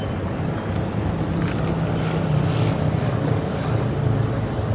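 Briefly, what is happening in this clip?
City street traffic.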